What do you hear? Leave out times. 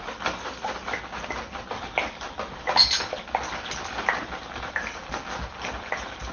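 Water pouring from a glass bottle into a plastic bag onto a dry block of compressed potting substrate, to hydrate it: a continuous splashing patter with crackly ticks.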